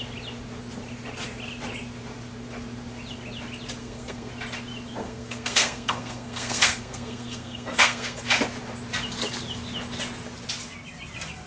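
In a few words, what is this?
motorcycle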